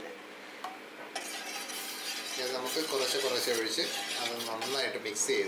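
Metal spoon stirring milk in a stainless-steel pan, the spoon scraping against the pan in a continuous rasp.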